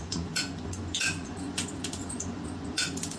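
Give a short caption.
A steel spoon clinking against a non-stick appe pan as a little oil is put into each cup: about five sharp clinks.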